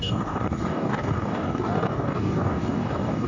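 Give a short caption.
Wind buffeting the microphone on a moving vehicle, over a steady rush of road and engine noise, with a thin steady whine running through it.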